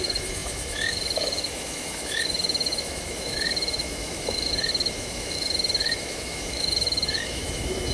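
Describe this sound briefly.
Frogs calling at night.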